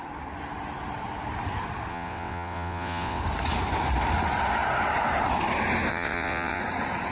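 Cars passing on a rain-wet asphalt road: tyre and engine noise swells to its loudest about four and a half to five and a half seconds in, then fades as the traffic goes by.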